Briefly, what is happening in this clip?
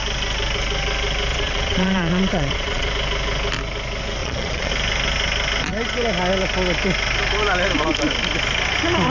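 A few sharp clicks of a carrom striker hitting the pieces on a wooden carrom board, over a steady low engine hum and people talking.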